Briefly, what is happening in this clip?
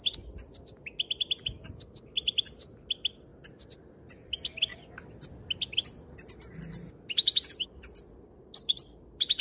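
Female European goldfinch calling.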